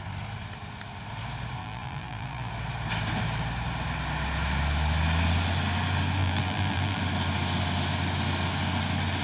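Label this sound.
diesel engine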